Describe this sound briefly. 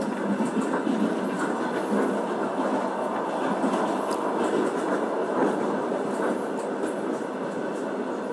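A passenger train running along the track, heard from inside the carriage.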